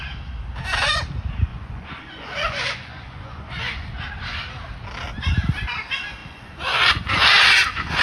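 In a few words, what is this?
macaw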